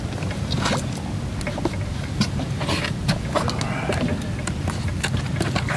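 Scattered light clicks and knocks of fishing tackle being handled in a boat as a rod is taken from its holder, over a faint low rumble.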